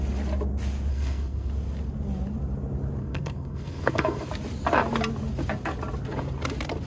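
Clear plastic trash bag rustling and crinkling in bursts as hands dig through it, with small toiletry bottles knocking together. The loudest handling comes about four and five seconds in. A steady low mechanical hum runs underneath.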